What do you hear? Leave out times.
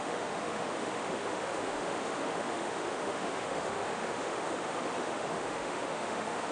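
Forest river flowing: a steady, even rush of running water that does not change.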